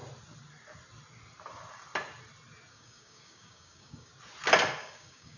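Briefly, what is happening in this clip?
Kitchen dishes knocking on a countertop as a bowl and a plate are moved and set down: two light knocks.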